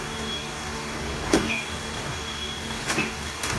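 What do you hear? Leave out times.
Cardboard gift box and paper packing being handled and pulled open: a few short scrapes and taps.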